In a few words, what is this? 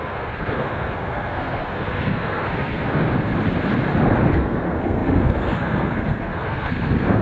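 wind noise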